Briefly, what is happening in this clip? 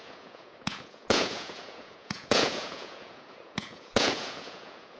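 Aerial fireworks bursting: a couple of small pops, a brief lull.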